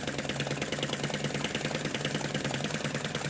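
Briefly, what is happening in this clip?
Model flame-eater (flame-licker) engine, built as a Lanz Bulldog tractor, running at a steady speed with a fast, even ticking clatter while belt-driving a model oil-field pump.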